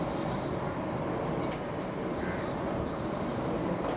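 Steady, loud noise from a standing WP-class steam locomotive, an even hiss and rumble with no rhythm.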